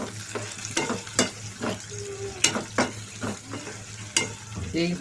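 A spatula scraping and knocking against a pan as sliced onions, green chillies and curry leaves are stirred in hot oil, with a steady sizzle of frying underneath. The strokes come irregularly, about two a second.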